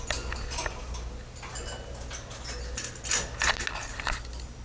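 Irregular clicks and taps over a low steady hum, with a cluster of sharper clicks between about three and four seconds in.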